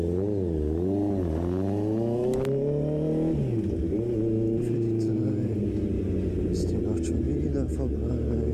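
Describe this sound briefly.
Honda CBR650R motorcycle's inline-four engine under way, heard from the rider's position. The pitch climbs as the bike accelerates.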